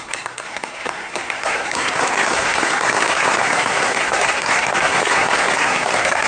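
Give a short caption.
Audience applauding: many hands clapping.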